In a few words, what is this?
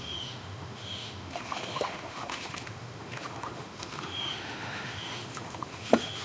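bird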